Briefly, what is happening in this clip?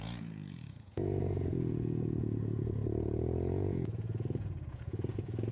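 Kawasaki KLX110 pit bike's small single-cylinder four-stroke engine running under way.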